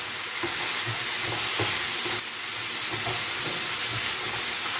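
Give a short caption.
Chopped onions and sliced mushrooms sizzling in hot oil, a steady hiss, with wooden spoons clicking and scraping against the pot and frying pan as they are stirred.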